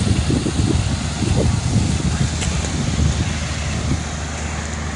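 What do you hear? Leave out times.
Uneven low rumble of wind buffeting the microphone outdoors.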